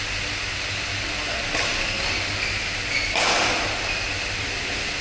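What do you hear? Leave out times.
Badminton racket strokes on the shuttlecock in a large, echoing sports hall.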